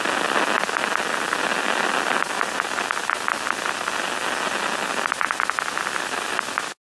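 Low steady hiss with scattered sharp clicks and pops, some in quick clusters, cutting off abruptly just before the end.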